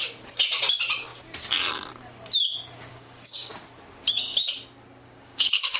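Ground squirrel calling: sharp, high-pitched chirps, some coming in quick rattling bursts and others as single chirps that drop in pitch, repeated about every second.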